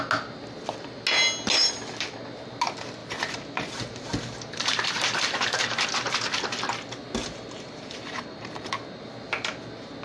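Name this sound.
spoon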